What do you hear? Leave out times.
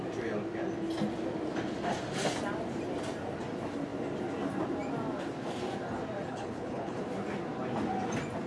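Amtrak Coast Starlight passenger train rolling along the track, heard from on board: a steady rumble with scattered clicks and rattles from the wheels and car.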